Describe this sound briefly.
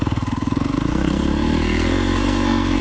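Four-stroke single-cylinder dirt bike engine running under load, its pitch rising and falling again and again as the throttle is opened and closed.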